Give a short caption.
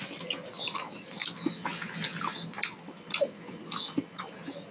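Close-miked wet chewing and mouth sounds of a man eating rice and fish curry, with soft squishing as his fingers mix rice on a steel plate.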